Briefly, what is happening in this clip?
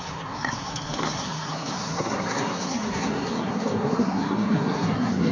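Outdoor ambience fading in: a steady low hum with a few faint high chirps and clicks over it.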